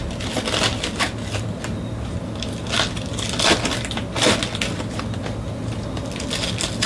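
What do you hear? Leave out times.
Foil wrappers of Donruss Optic baseball card packs being torn open and crinkled by hand, one pack after another.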